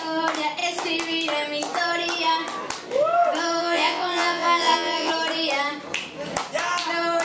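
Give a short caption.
A woman singing unaccompanied into a microphone, with people clapping along steadily in time.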